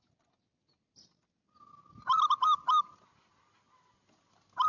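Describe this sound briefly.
Zebra doves (perkutut) cooing.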